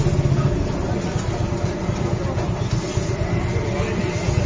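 Busy street ambience: a steady low rumble of road traffic, with indistinct voices in the background.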